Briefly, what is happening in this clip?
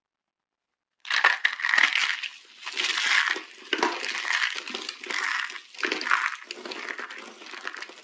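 Hands crushing and crumbling brittle dry soap pieces: dense crunching and crackling made of many sharp little snaps, in three long bouts with short near-silent pauses between them.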